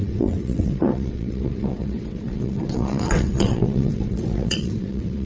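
A few light clicks and knocks of cutlery against dishes, the sharpest about a second in and a couple of fainter ones past the middle.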